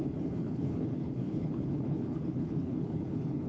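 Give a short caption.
Steady cabin noise inside a Boeing 737-800 in flight, heard from a window seat over the wing: an even, low rush of airflow and CFM56 turbofan drone that holds at one level throughout.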